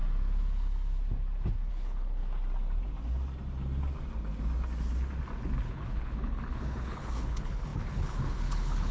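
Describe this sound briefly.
Lada Granta's four-cylinder petrol engine running steadily.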